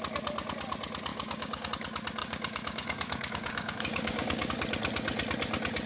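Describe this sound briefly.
Old Petter diesel engine running steadily with a fast, even exhaust beat while it drives a water pump by its pulley.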